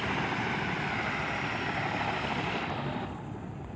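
Helicopter on the ground running down after landing, its turbine and rotor giving a steady rushing noise. About three seconds in, the higher hiss drops away suddenly and a lower rumble carries on.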